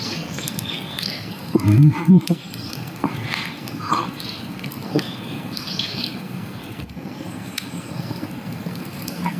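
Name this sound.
outdoor ambience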